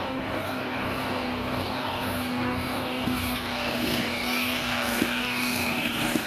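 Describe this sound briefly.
Diesel tractor engine running steadily under load.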